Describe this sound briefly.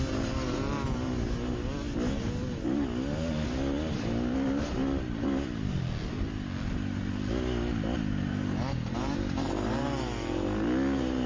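Motocross bike engine heard from on board, revving up and dropping back again and again as the rider accelerates, shifts and rolls off for corners.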